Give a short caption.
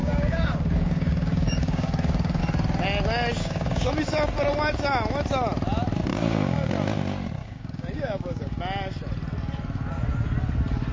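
Crowd chatter over a steady engine rumble.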